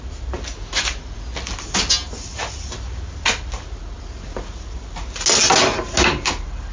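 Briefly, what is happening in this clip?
Irregular clicks, knocks and short rattles of a Kreg flip stop and its aluminium measuring track being slid and set along a wooden saw fence.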